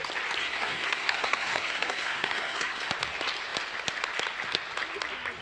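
Audience applauding, a dense patter of clapping that thins out slightly near the end.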